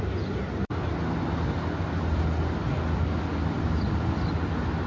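Steady low background rumble of traffic-like city noise, broken by a brief cut to silence about a second in, with a few faint high chirps.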